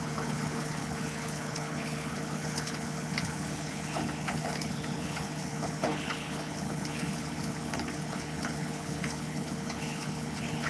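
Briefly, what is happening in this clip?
Komatsu PC200 excavator's diesel engine running with a steady drone while its rotary screening bucket turns and sifts soil.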